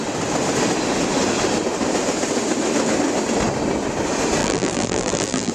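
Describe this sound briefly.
Freight train of tank cars, hoppers and boxcars rolling past at close range: a steady, loud rumble of steel wheels on rail with the clickety-clack of wheels crossing rail joints.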